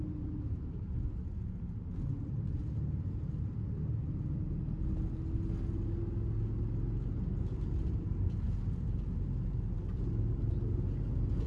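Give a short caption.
A Hong Kong minibus driving, heard from inside the cabin: a steady engine and road rumble, with the engine note rising and falling as it speeds up and slows.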